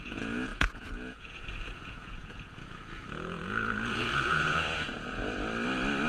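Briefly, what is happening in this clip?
The two-stroke engine of a KTM 250 SX motocross bike being ridden hard, its revs climbing and falling again and again as the throttle is opened and shut.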